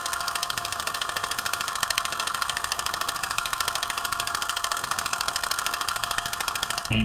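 Film projector running: a rapid, even mechanical clatter of the shutter and film advance with a steady whir beneath. It stops abruptly near the end.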